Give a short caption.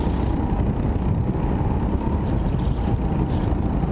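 Go-kart engine heard from on board the kart, running hard through a lap with its pitch rising and falling as the driver accelerates and slows for corners, over a heavy steady rumble.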